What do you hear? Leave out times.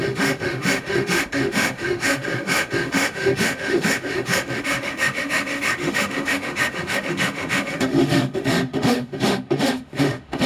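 A flat hand file worked by hand across the edge of a cherry-wood bucksaw arm, shaping a curve: quick, regular back-and-forth scraping strokes.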